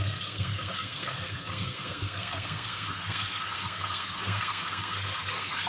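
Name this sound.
running water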